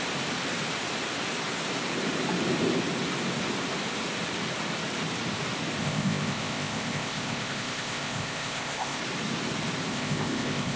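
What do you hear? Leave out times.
Steady rain falling with an even hiss.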